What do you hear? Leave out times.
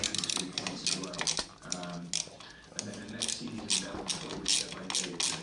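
A small hand ratchet clicking as a bolt is turned.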